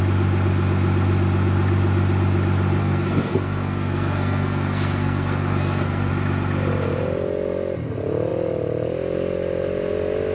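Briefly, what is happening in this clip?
Vehicle engines running.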